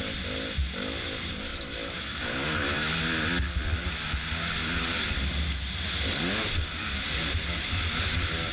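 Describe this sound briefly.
Motocross bike's engine revving hard and dropping back over and over as the rider accelerates and shifts around the track, with wind noise on the onboard microphone and frequent low knocks from the bike and suspension taking bumps.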